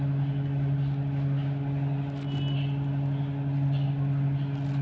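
A steady low machine hum, like a motor or engine running, unchanged throughout, with a few faint high chirps.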